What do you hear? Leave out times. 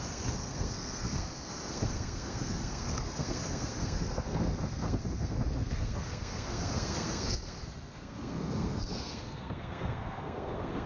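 Whitewater rapids rushing and splashing around a kayak, with wind buffeting the microphone.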